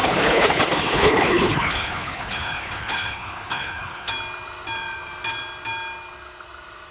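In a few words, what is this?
crossing bell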